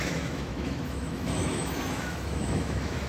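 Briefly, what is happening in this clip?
Diesel engine of a heavy Hino truck running as it drives slowly toward the listener, with a steady low rumble of road traffic.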